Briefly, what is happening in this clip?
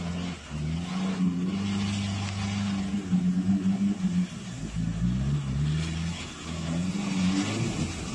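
Pickup truck engine revving up and down repeatedly as it drives through a flooded muddy gully, with water splashing around the wheels.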